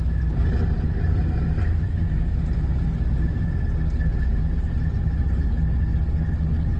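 Fishing boat's engine running steadily, a low even drone with a hum of several steady tones over it.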